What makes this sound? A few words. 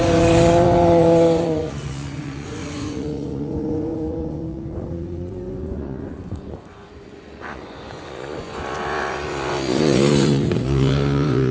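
motorcycle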